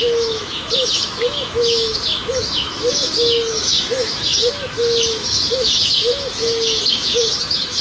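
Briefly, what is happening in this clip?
Birdsong.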